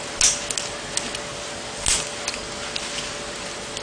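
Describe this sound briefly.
Scattered sharp clicks and knocks of crab pieces and shell being handled on a wooden cutting board, with a faint steady hum underneath.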